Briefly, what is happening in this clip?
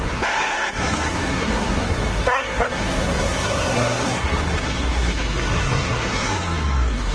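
Volkswagen cars driving in one after another, engines running and changing pitch as they slow, turn and pull away.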